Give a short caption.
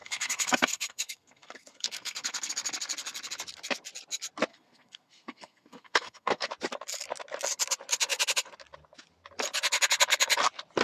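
Hand screwdriver backing out the casing screws of a Stihl TS400 disc cutter's pull-cord starter housing: several runs of rapid ticking and scraping as the screws turn, with short pauses between them.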